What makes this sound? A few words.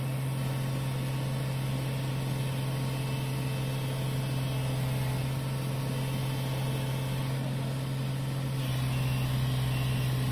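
excavator engine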